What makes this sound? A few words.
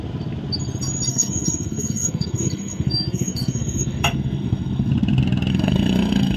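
vehicle engine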